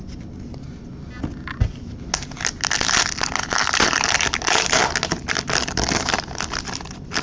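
Foil trading-card pack wrapper being torn open and crinkled by hand: a dense run of crackling rustles from about two and a half seconds in until just before the end, after a few soft clicks of cards being handled.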